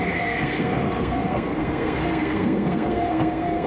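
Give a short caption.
Level-crossing warning bell ringing in a steady repeated ding while an Enoshima Electric Railway (Enoden) train rolls slowly past close by, its wheels clattering on the rails.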